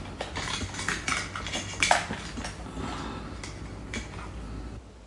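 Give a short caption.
Irregular clicks, knocks and rattles of small plastic and metal parts handled on a workbench: a Wi-Fi switch board and its plastic housing being fitted together, and tools picked up and set down.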